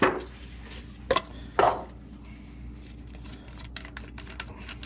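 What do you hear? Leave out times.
Small plastic parts and paper being handled: irregular clicks, taps and light rustles.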